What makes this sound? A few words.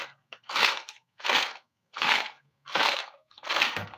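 plastic toys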